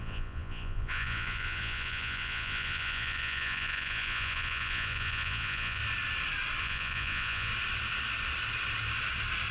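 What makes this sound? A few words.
fishing reel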